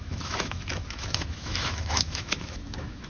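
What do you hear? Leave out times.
Blue painter's tape being peeled off a car's body panel and crumpled in the hand: a run of irregular ripping and crinkling noises.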